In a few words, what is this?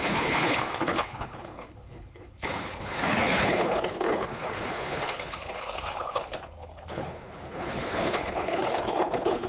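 toy trucks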